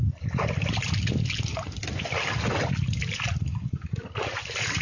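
Seawater splashing and trickling against the side of a small wooden outrigger boat as hands work in the water by the hull, coming and going in uneven surges over a steady low rumble.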